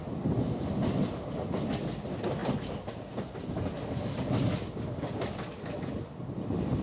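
Dehradun Express passenger coach running along the track, its wheels clattering over the rails under a steady loud rolling rush. Quick clacks come thick through the middle and ease off near the end.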